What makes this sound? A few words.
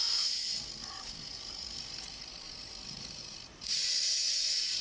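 RC winch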